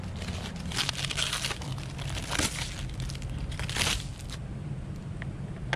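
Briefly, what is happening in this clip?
Hands working on motorcycle handlebar parts: scattered clicks, knocks and rustling.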